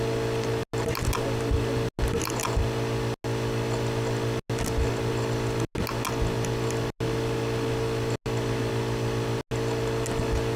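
Computer mouse clicking in scattered single clicks and small clusters over a steady electrical hum. The hum cuts out briefly about every second and a quarter.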